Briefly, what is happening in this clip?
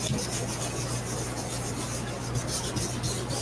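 Blending brush rubbing ink onto cardstock.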